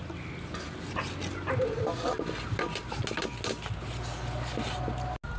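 Stainless steel colander knocking and clinking against an aluminium bowl while sliced raw beef heart is tipped and pushed around in it, a handful of sharp clacks about two and a half to three and a half seconds in.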